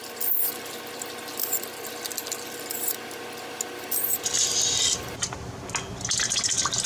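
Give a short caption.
Water squirting and dripping as a plastic transfer pipette draws distilled water from a small glass beaker and squeezes it through a small hole into an aluminum can. It comes as several short spurts with small clicks from the pipette and can.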